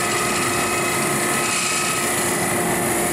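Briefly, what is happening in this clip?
Wood lathe running with a steady motor whine while a turning tool cuts into a spinning Osage orange blank, giving a continuous shaving, scraping noise as chips fly off.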